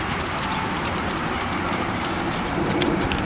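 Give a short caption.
Outdoor background with birds chirping and a dove-like cooing.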